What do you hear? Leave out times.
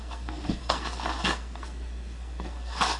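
Yellow padded paper mailer being torn open by hand: irregular bursts of paper ripping and crinkling.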